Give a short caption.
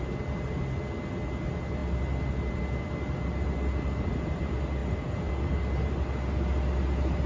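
TEMU2000 Puyuma Express tilting electric multiple unit pulling out of the station.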